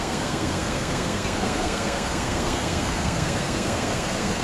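Storm floodwater rushing down a street as a fast, churning torrent: a steady, unbroken rush of water.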